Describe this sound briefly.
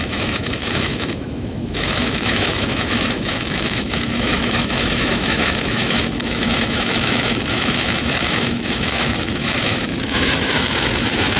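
Durga's Red 15 cm colour sparkler burning with a steady crackling fizz, broken by three very short dips.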